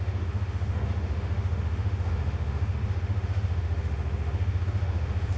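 A small motor running steadily with a fast, even low throb.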